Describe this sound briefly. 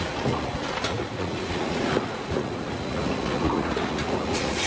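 Mini linear servo pouch packaging machine running: a steady clatter of small clicks and knocks from its moving parts.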